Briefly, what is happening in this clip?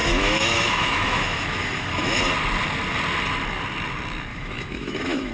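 Dirt bike engine revving up and dropping back over and over as the bike is ridden around a motocross track, with a few sharp knocks along the way.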